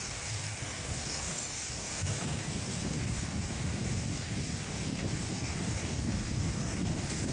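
Broken river ice slabs grinding and scraping against each other and the bank as the ice goes out on the Yellowstone River in the spring breakup, a steady hissing wash. Gusts of wind buffet the microphone with an uneven low rumble.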